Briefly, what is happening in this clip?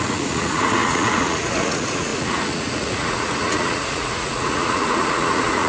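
Lumps of charcoal tipped from a crinkling bag into a small stainless-steel grill box.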